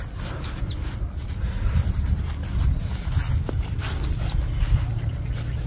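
A small animal chirping: a steady run of short, high-pitched chirps, about three a second, some with a little warbling twist, over a low background rumble.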